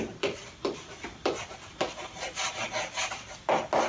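Chalk writing on a chalkboard: a run of short scraping strokes as letters are formed, busier in the second half, with the two loudest strokes just before the end.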